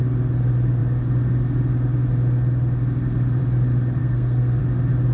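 Cessna 210 Centurion's piston engine and propeller droning steadily in the cabin during the climb, a constant low hum with no change in pitch.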